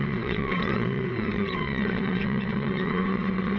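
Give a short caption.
Engine of a Class 1 off-road racing buggy heard from on board at race pace, its revs rising and falling again and again through the corners and gear changes.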